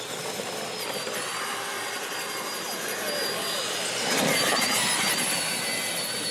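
Traxxas Summit electric RC monster truck climbing a loose hillside: a thin, wavering high whine from its electric motor and drivetrain over the scrabble of its tyres on loose shale and leaves, loudest about four seconds in as it passes close.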